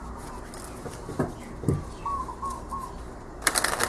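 A deck of tarot cards being riffle-shuffled: after a few seconds of quiet handling with a couple of faint knocks, the two halves are riffled together about three and a half seconds in, giving a fast rattle of card edges flicking down.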